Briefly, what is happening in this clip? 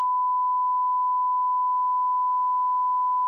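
A steady 1 kHz line-up test tone, the reference tone that goes with colour bars at the head of a programme.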